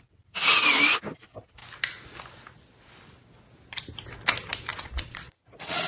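Cordless drill boring a recess into the old wooden cart frame in two short bursts, the bit chewing through the wood. A few light clicks follow as a screw is handled and set on the driver bit, then short bursts near the end as the screw is started into the wood.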